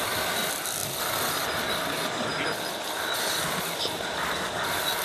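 Radio-controlled model trucks and construction machines running: a steady mechanical noise that swells and eases every second or so.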